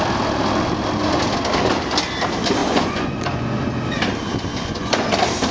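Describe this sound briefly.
Natural-gas Autocar ACX garbage truck with an Amrep automated side-loader arm at work: engine running, hydraulics whining up and down in pitch as the arm lifts a recycling cart, with frequent clanks and knocks from the cart and arm.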